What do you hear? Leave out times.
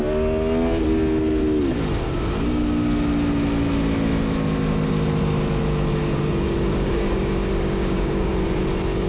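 Aprilia Tuono V4 Factory's V4 engine at race pace on track.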